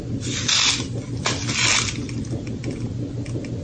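Paper seed packet being handled: a few short rustles and a sharp click in the first two seconds, then faint small ticks.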